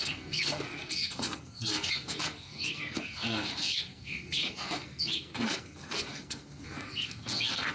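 Small birds chirping over and over in short, quick calls, with a few faint voices in the background.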